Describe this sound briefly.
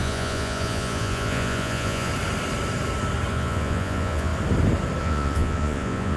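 A train at a station platform.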